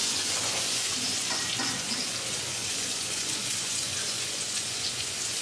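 Chopped onions sizzling in hot oil, just tipped into the pan: a steady frying hiss, loudest at the start and easing a little as the onions settle.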